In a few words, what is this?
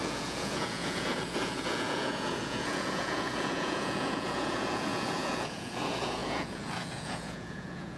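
blowtorch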